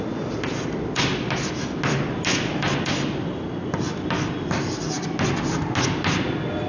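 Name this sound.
chalk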